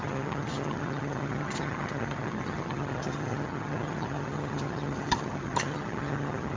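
Steady outdoor background noise with a low hum of distant city traffic. About two-thirds of the way in come two sharp taps of a tennis ball bouncing on the court.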